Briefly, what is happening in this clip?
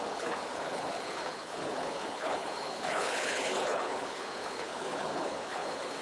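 Vacuum cleaner running at maximum power in a test on hard floor and carpet, a steady suction noise with a faint high whine.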